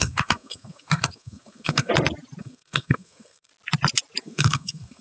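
Keys of a TI-Nspire graphing calculator being pressed: soft, irregular clicks in quick little runs as a function is keyed in.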